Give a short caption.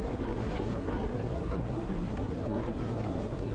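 Steady road and wind noise of a car travelling at highway speed, a dense, even low rumble that does not change.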